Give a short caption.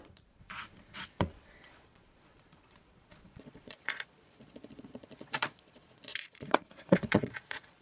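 Metal clicks, clunks and rattles as a wrench works the bar nuts and side cover of a Remington 46cc chainsaw. The knocks come irregularly.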